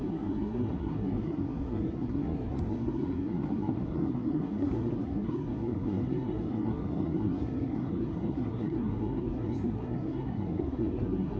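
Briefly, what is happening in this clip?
Steady engine drone heard inside the cabin of a Boeing 737-9 MAX, its CFM LEAP-1B engines running evenly with a low two-note hum over a rumble.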